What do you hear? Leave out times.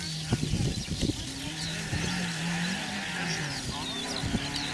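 Renault Clio Sport rally car's engine at speed on a stage, heard from a distance.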